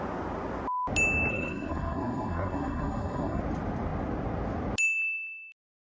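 Two clear, single bell-like dings over the steady rushing hum of an airliner cabin in flight, one about a second in and one near the end. The sound cuts off abruptly just before the end.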